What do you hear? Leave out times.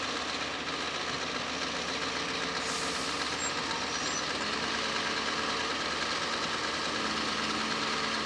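Scania hook-lift truck's diesel engine running as the heavily loaded truck pulls away slowly.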